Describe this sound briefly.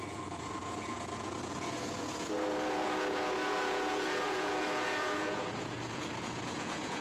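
Freight train of tank cars rolling past, a steady rumble that grows louder, while a locomotive air horn sounds a chord in two long blasts.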